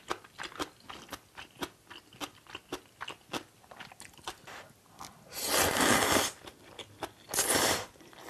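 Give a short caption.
Close-up eating of seafood jjamppong ramen.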